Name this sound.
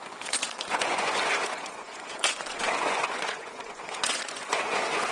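snail shells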